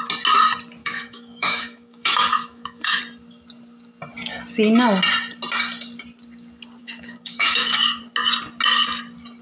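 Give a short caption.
Cutlery scraping and clinking against a plate while eating, in repeated clusters of sharp clinks with short pauses. A faint steady hum runs underneath.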